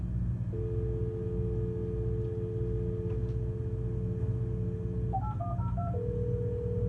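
Hotel room telephone: a steady dial tone for about four and a half seconds, then a quick run of keypad tones as a number is dialled, followed by about a second of ringing tone. A low steady hum runs underneath.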